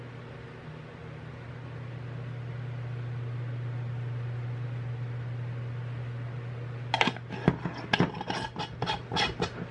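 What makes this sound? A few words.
spice containers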